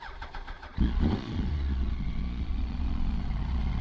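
Inline-four engine of a 2006 Yamaha R1 with GYTR slip-on exhausts pulling away: the note rises over the first second, jumps in loudness about a second in as the throttle opens, then runs on steadily under way.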